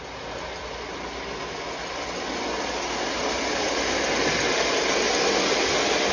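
Marx 666 die-cast steam locomotive and its freight cars running on three-rail tinplate track: a steady motor whir and wheel rattle that grows louder as the train comes closer, loudest over the last couple of seconds.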